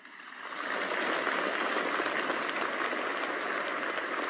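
A large audience applauding, swelling up over the first second and then holding steady.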